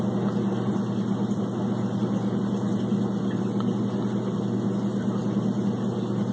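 Steady low mechanical hum of aquarium equipment running.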